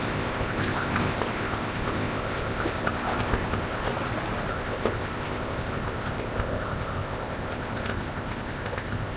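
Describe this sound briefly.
Steady rain falling, an even patter with a few single louder drops standing out.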